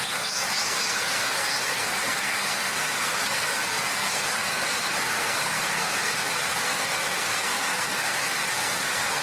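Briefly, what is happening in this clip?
Steady rushing of stream water.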